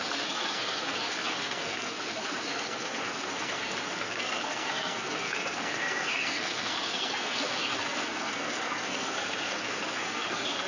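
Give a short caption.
Steady trickling, babbling stream water.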